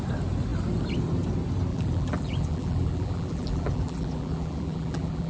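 A steady low mechanical hum, like a distant motor running, with a few faint short chirps over it.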